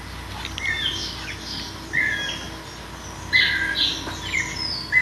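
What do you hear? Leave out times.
Birds chirping.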